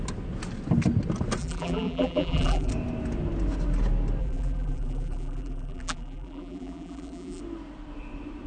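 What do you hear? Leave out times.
Inside a slowly moving car.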